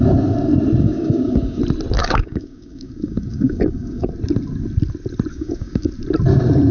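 Underwater sound picked up by a camera in its housing: a low rumble of moving water with scattered clicks and pops, and one sharper, louder pop about two seconds in. Faint steady tones fade out in the middle and return near the end.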